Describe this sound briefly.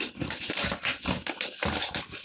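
A cardboard postal mailer being torn open by hand: irregular bursts of tearing, rustling and crinkling of the packaging, with short pauses between.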